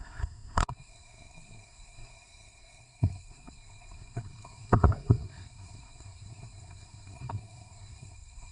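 Scattered knocks and thumps from the air rifle and its scope-mounted camera being handled and re-aimed, over a low steady rumble. There is a sharp click about half a second in, and the loudest cluster of knocks comes a little past halfway.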